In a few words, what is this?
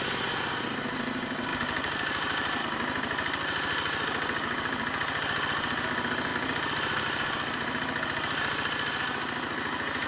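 tractor engine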